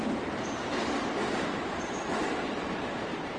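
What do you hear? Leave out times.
A JR 201 series electric commuter train pulls into a station platform.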